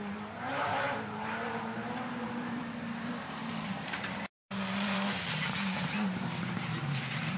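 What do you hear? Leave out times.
Off-road racing car's engine revving hard, its pitch falling and rising again as it lifts and accelerates, with several bursts of rushing noise.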